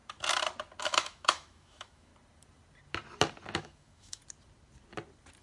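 Small metal jewelry, cufflinks and tie clips, clicking and clinking as it is handled and set down among a pile: a brief rustle near the start, then irregular clusters of light clicks.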